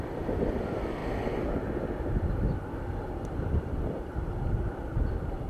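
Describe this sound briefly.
Wind buffeting the microphone of a cyclist riding along a road, a gusty low rumble.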